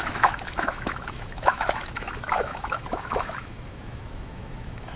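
Shallow creek water splashing and trickling in a run of irregular splashes as a just-caught fish is handled at the water's edge, stopping about three and a half seconds in.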